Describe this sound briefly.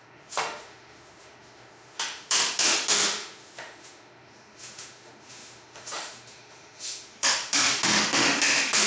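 Hammering.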